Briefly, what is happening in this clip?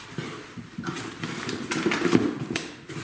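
Parts being handled and rummaged through in a cardboard box.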